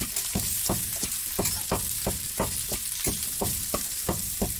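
Pork and potato pieces frying in a metal pan, stirred with a spatula: a steady sizzle with a sharp scrape or tap of the spatula against the pan about three times a second.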